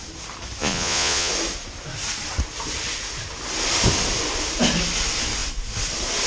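Muddy water sloshing and splashing as a caver crawls through a flooded, low-roofed cave passage, with a few sharp knocks of body or gear against the rock.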